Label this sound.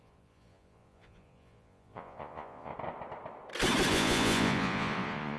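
grenade launcher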